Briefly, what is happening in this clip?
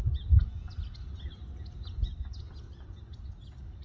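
Small birds chirping over and over in short high notes, over a low steady rumble.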